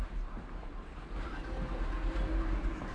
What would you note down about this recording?
verkehr von der haupstrasse, betreten des spielsalons, gang durch den laden, mittags, project: :resonanzen - neanderland - soundmap nrw: social ambiences/ listen to the people - in & outdoor nearfield recordings, listen to the people